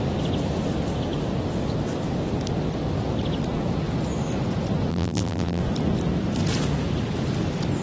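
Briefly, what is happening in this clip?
Cold wind blowing on the microphone as a steady low rumble, with faint scattered ticks throughout.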